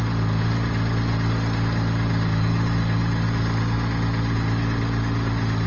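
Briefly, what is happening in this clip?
Engine of a HAIHONG CTX8010 mini excavator running steadily while the arm and bucket dig soil.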